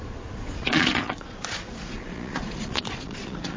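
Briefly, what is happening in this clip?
Scattered knocks and clicks.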